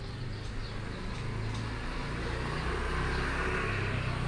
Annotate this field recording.
Birds singing, Traffic Sound, Road corner, Standing under a tree, Hot weather, Sony PCM D50+ Soundman OKM II